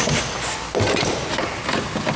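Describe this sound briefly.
Hand ratchet clicking in short, irregular runs, with light knocks of tool on metal and plastic, as the screws holding a car door speaker are undone.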